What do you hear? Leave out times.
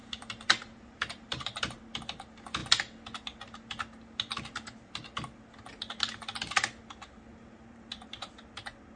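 Typing on a full-size membrane office keyboard: a continuous, uneven run of keystroke clicks. A faint steady low hum runs underneath.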